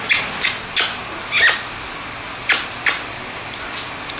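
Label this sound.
dog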